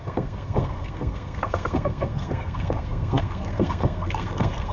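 Small waves lapping and slapping against the hull of a canoe as it moves through choppy water, in quick irregular splashes that grow louder about one and a half seconds in.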